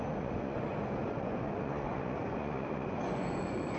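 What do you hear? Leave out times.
Moscow metro trains in the station.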